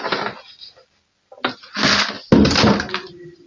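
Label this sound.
pouring soil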